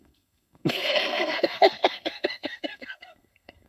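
A cat hissing and growling in a run of short pulses, about five a second, starting about a second in and fading out.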